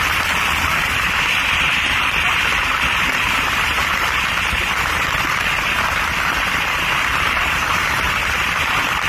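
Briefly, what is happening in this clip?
Steady rushing hiss with a low rumble underneath, from a car driving through a thunderstorm.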